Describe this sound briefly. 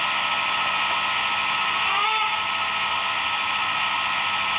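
Roco H0 model steam locomotive's sound decoder playing its standing-steam sounds.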